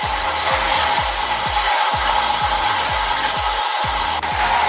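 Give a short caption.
Milling machine drilling into an aluminium extrusion profile.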